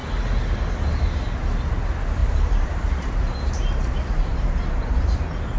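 Outdoor background: a steady low rumble with a few faint, short bird chirps.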